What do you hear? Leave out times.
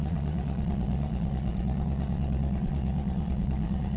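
Honda Shadow VT1100's V-twin engine idling steadily through a freshly refitted, mocked-up custom exhaust just after starting.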